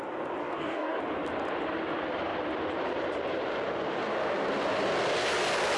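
Jet noise of Concorde's Olympus 593 turbojet engines as the airliner passes low overhead. The rush builds steadily louder, and a hiss in the higher range fills in about five seconds in as it comes over.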